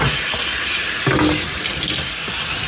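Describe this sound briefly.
A few knocks as a tray of raw chicken is handled on the stainless steel sink's wire grid.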